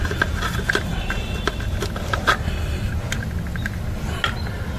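Plastic snap-fit clips of a cordless phone handset's case clicking as the front and back halves are pried apart: a scatter of small clicks, with one sharp snap near the end.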